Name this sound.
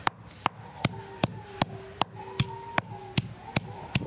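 mortar and pestle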